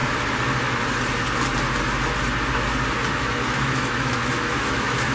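Steady background hiss with a low hum, and faint scattered rustles and soft clicks as artificial flower stems are handled and pushed into a foam ball.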